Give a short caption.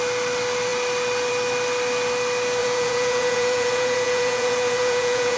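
A Tesla coil's high-voltage hairpin rig runs a small microwave-oven AC fan motor, which spins steadily. Together they make a constant high-pitched whine over a steady hiss.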